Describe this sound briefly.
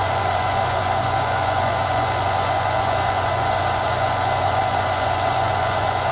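Handheld hair dryer running steadily: a constant rush of air with a high whine.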